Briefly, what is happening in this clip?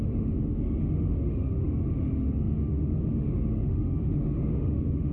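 Steady low rumble of wind buffeting an action camera's microphone, with a few faint clicks scattered through it.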